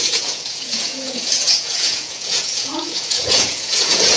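Plastic cat food bags rustling and crinkling as they are handled, with a couple of sharp handling clicks late on. Two brief, soft low coo-like calls sound in between.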